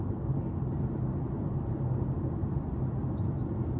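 Steady jet-airliner cabin noise inside a Boeing 737-8200 MAX, an even rumble of airflow and its CFM LEAP-1B engines with a steady low hum.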